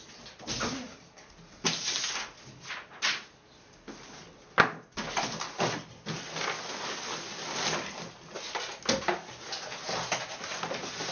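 Cardboard packaging being handled: rustling and scraping of the box and its cardboard insert, with a few sharp knocks, the loudest about four and a half seconds in.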